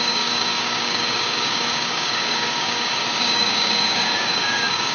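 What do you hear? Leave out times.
Metal lathe running steadily, turning a metal hydraulic-cylinder piston, with a steady machine hum and a thin high whine.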